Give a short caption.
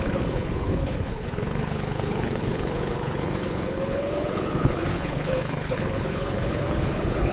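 Go-kart engine heard from onboard, its pitch rising and falling as the kart accelerates and lifts through the corners.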